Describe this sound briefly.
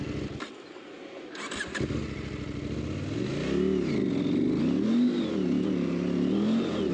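Motorcycle engine labouring up a loose dirt hill, its clutch being slipped hard.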